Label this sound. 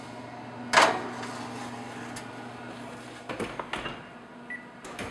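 baking sheet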